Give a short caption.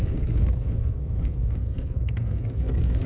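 Vehicle driving on a rough gravel road: a steady low rumble of tyres and engine.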